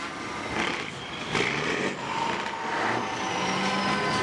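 Scania 143M 500's V8 diesel revving through loud exhaust pipes, with sharp surges about a half and one seconds in, then running on more steadily.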